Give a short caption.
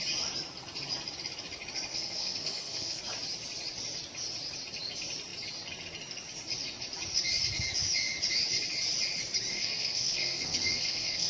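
A steady, shrill chorus of insects trilling high up.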